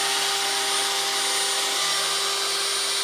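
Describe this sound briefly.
The router motor serving as a home-made CNC router's spindle runs steadily at speed while its cutter mills an aluminium block.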